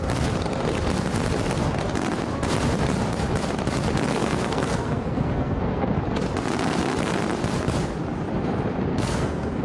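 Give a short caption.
A fireworks display with shells bursting in rapid, overlapping succession, a near-continuous barrage of bangs.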